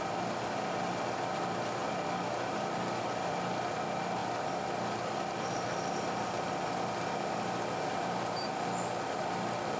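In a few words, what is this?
milling machine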